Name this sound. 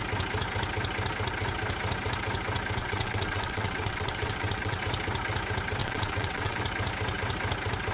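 tractor engine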